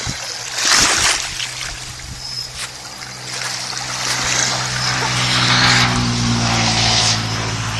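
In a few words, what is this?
water splash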